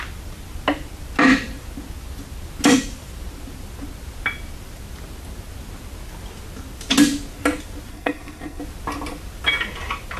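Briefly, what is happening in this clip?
Scattered metal clanks and clinks of tools and engine parts as a connecting rod cap and piston are worked loose on a torn-down 6.4 Powerstroke diesel engine block.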